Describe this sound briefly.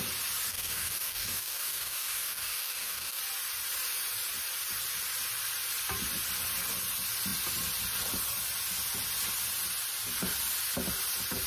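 Thin steak, onion and bell pepper chunks sizzling steadily as they are sautéed in a pan, with a wooden spoon stirring and now and then knocking against the pan.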